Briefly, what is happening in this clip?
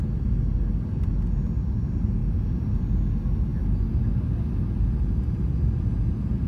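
Cabin noise of a jet airliner on final approach: a steady low rumble of engines and airflow with a faint high whine.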